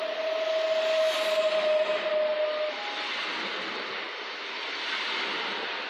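PKP Intercity electric multiple unit moving slowly along the platform: a steady hiss of running noise with a steady electric whine that cuts off about two and a half seconds in.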